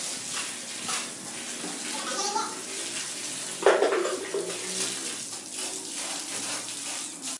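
Water poured from a plastic jug splashing steadily onto a floor bed of sand and broken stone, wetting it down during floor preparation.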